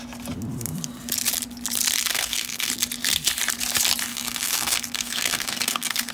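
Wax-paper wrapper of a 1991 Topps Traded baseball card pack being torn open and peeled off the cards: a dense crinkling and crackling that starts about half a second in.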